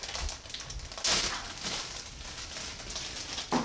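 Crinkly plastic snack wrapper being handled and opened: steady fine crackling, with one louder crackle about a second in and a sharp click near the end.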